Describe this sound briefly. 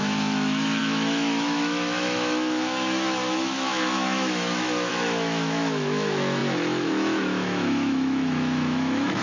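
A square-body Chevrolet pickup's engine running hard while dragging a weight-transfer pulling sled.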